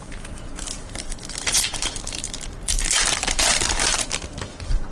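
Foil wrapper of a Bowman's Best trading card pack crinkling and tearing as it is ripped open. The rustling comes in two louder stretches, about two seconds in and again from about three to four seconds in.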